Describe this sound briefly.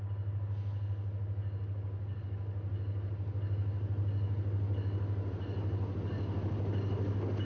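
CSX diesel freight train passing close: a steady low engine drone under the rumble of wheels on the rail.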